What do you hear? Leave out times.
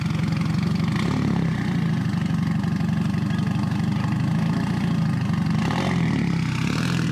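Nissan Silvia S15 track car's engine running loudly at a steady idle as the car creeps away.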